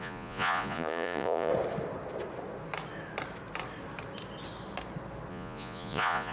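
Field hockey stick striking a ball on artificial turf with backstick (tomahawk) hits: a series of sharp cracks, loudest in a cluster about half a second in, then single hits spread over the next few seconds and two close together near the end.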